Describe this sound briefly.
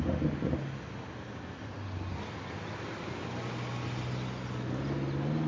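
BMW M5 F90 Competition's twin-turbo V8 accelerating away, its pitch rising as it revs.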